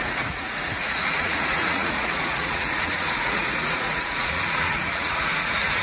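R68A subway train rolling away into a tunnel: a steady, even rolling noise of steel wheels on rail, with no clear motor howl.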